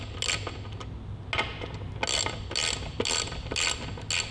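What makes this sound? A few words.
ratchet wrench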